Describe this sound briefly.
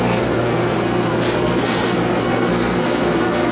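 A steady low electrical hum.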